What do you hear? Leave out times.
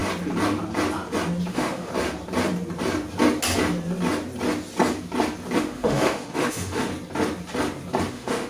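Coconut half being scraped back and forth against the serrated metal blade of a kudkuran, a wooden coconut-grater stool.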